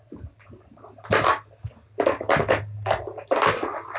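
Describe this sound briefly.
Kittens playing with a plastic Tower of Tracks ball toy: irregular clatters and knocks as the balls are batted and rattle around the tracks, mixed with scuffling on the floor.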